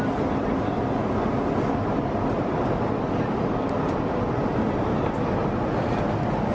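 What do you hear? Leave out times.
Steady cabin noise of an Airbus A350-900 airliner in flight: an even, loud low roar of airflow and engines.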